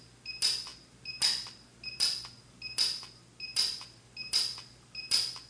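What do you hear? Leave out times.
Lampert PUK U5 micro TIG pulse welder firing in rapid-fire mode: a short high beep from the machine.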